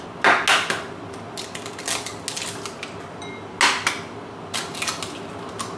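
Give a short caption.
Eggs cracked one after another against the rim of a ceramic bowl: three sharp taps.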